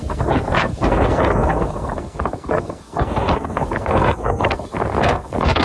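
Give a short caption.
Strong storm wind gusting and buffeting the phone's microphone in uneven loud rushes that rise and fall.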